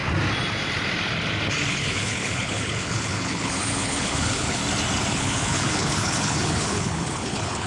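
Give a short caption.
Diesel buses running and manoeuvring, a steady engine drone that swells and fades as they move off and pass by.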